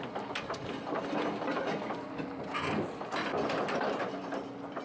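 The rusted wheels and running gear of a Ruston 48 locomotive creaking and clicking irregularly as it is dragged slowly over the ground after decades standing still, with a steady engine drone underneath.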